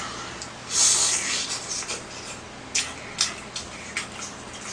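Close-up eating sounds of tteokbokki: a loud hissing slurp about a second in, then a few sharp clicks of chopsticks against the plastic takeaway tub.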